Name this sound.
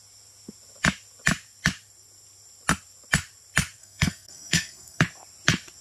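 knocking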